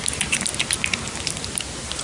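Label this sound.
cat eating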